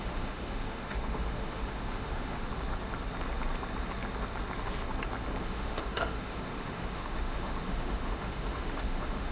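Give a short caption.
Hot pot simmering in an earthenware donabe on a gas camping stove, bubbling steadily.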